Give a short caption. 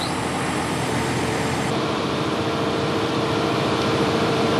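Steady drone of a running engine with a constant mid-pitched whine, the sound of machinery running beside a parked cargo jet on the ramp.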